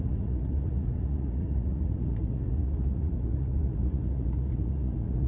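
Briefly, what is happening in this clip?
Airbus A321 airliner cabin in flight: a steady low rush of engine and airflow noise.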